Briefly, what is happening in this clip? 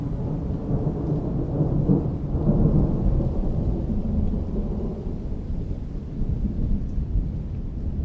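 Rolling thunder.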